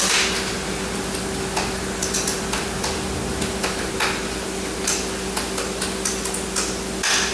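Laptop keys and trackpad clicking at an irregular pace, with a louder click near the end, over a faint steady hum.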